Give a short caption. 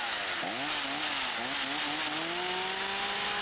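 Husqvarna 50 two-stroke chainsaw engine running steadily.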